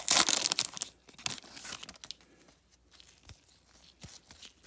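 Foil wrapper of a baseball card pack being torn open and crinkled, loud for about the first second. After that come quieter rustles and a few light clicks as the cards are handled.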